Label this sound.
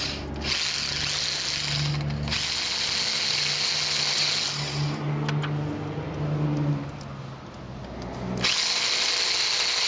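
hammer drill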